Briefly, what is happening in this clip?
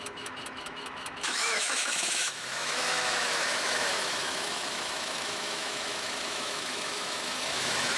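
2003 Mitsubishi Colt engine idling at the tailpipe and revved in two sets of quick blips, each rev rising and falling.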